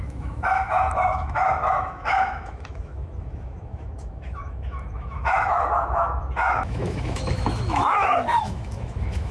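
A dog barking in short bursts, in several clusters with pauses between.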